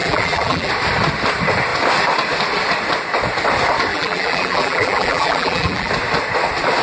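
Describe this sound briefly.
Passenger train coaches rolling past close by at speed, their wheels clattering steadily over the rail joints over a continuous rushing rail noise.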